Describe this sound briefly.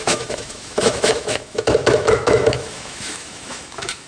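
Lemon being zested on a metal rasp grater.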